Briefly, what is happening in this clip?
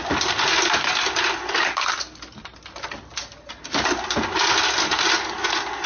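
Loose 9mm brass cases clattering and clinking in a running Hornady Lock-N-Load case feeder, with a steady motor hum underneath.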